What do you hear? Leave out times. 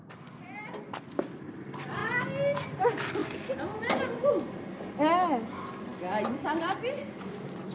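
Footsteps on a paved path.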